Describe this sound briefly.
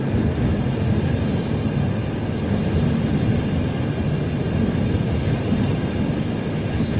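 Container freight train of Tesco-branded intermodal boxes on flat wagons passing close by at speed: a loud, steady rumble of wagon wheels on the rails with faint scattered clicks, under a station's arched trainshed roof.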